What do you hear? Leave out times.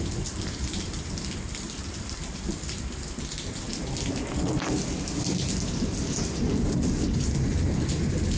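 Heavy rain pouring onto wet pavement: a steady hiss with scattered close drip ticks.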